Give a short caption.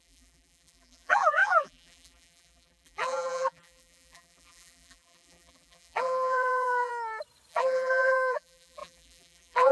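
A rabbit hound giving voice on a scent line.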